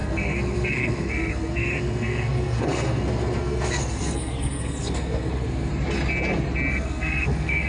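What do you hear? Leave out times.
JCB telehandler's diesel engine running steadily as it loads sand.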